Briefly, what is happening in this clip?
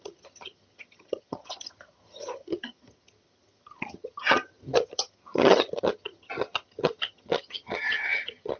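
Close-miked chewing and mouth sounds of someone eating spicy fried rice, with the clicks and scrapes of a wooden spoon scooping rice off the pan.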